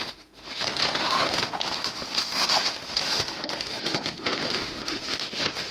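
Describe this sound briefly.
Paper crinkling and rustling as wrapping paper is pulled off a framed piece, noisy and nearly continuous.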